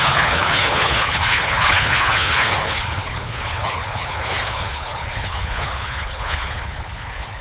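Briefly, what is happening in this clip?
Jet engines of a Ryanair Boeing 737-800 running as the airliner rolls along the runway.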